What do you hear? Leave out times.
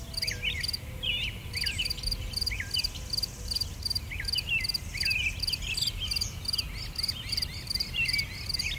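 Nature ambience of insects chirping in a steady, evenly pulsing rhythm, with many short chirping calls over them and a low steady rumble underneath.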